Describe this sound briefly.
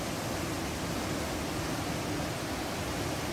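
Christine Falls cascading over rock, a steady rushing roar of falling water.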